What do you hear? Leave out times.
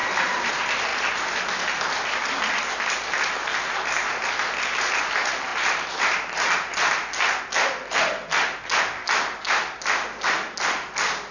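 Audience applause after a zither ensemble's performance.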